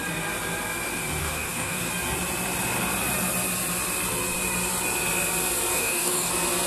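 Heavy-lift hexacopter's six electric motors and propellers running hard, a steady whine of several tones over a rushing propeller wash, as it climbs carrying a payload of about 5 kg. A short loud bump about four and a half seconds in.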